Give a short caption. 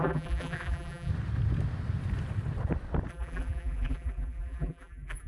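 Wind buffeting the camera microphone and tyres rumbling over a rough trail during a fast e-mountain bike descent, with frequent knocks and rattles from the bike hitting rocks and roots.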